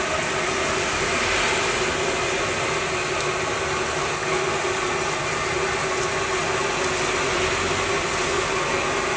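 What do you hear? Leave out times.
Steady rushing roar with a constant low hum, as from a gas stove burner running at full flame under a wok of frying oil.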